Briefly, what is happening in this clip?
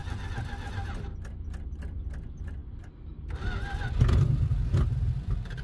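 Old Dodge truck's engine being cranked over by its starter in an attempt to start it.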